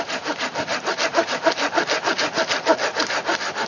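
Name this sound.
hand saw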